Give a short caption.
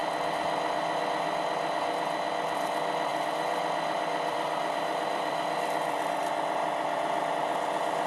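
Electric water pump on a radio-controlled model fire truck whining steadily while it drives a jet of water from the roof monitor.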